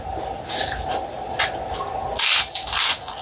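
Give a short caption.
Crunching bites into crispy deep-fried pork intestine (chicharon bituka) close to the microphone.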